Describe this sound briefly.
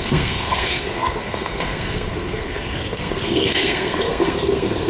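Insects making a steady high-pitched drone.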